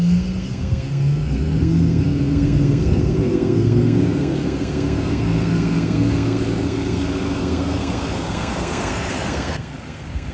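Motor vehicle traffic passing on a rain-wet street: an engine hum that swells and fades over the hiss of tyres on the wet road. The sound drops off abruptly about nine and a half seconds in.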